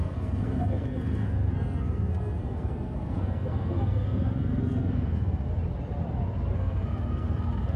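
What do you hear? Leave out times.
Busy roadside traffic: a steady engine rumble with a few held horn notes, and people talking in the background. A knife chops on a steel plate.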